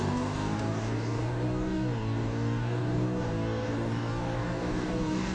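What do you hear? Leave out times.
Twin-turbo Ford Mustang GT's 5.0 V8 at full throttle, heard from inside the cabin, pulling hard through the gears. The engine note climbs steadily.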